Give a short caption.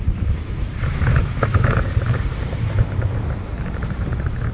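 Toyota Tacoma driving along a dirt trail, heard from a camera on its hood: a steady low rumble of engine, tyres and wind on the microphone, with scattered knocks and rattles from bumps in the track.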